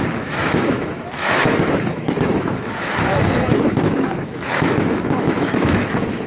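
Aerial fireworks going off in a volley: sharp bangs about once a second over a crackling hiss that swells and fades several times.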